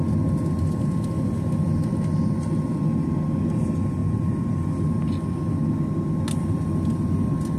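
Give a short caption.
Steady jet engine noise heard inside the cabin of a Boeing 737-900ER.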